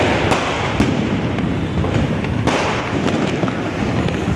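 Firecrackers going off in the street: a continuous crackle with several sharp bangs, the loudest about half a second in.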